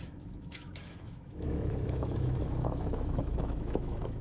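A few sharp metal clinks from a farm gate's chain latch being worked. About one and a half seconds in, the steady low sound of a vehicle running takes over, heard from inside the cabin, with small ticks and knocks.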